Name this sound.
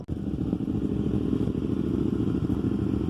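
motorcycle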